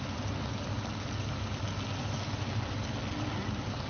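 Pork chunks sizzling and crackling in hot caramelized sugar in a pot, with a steady low hum underneath.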